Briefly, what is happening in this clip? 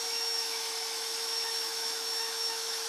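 Electric power sander running continuously at a steady speed: a constant motor tone over a hiss, with no change in pitch or load.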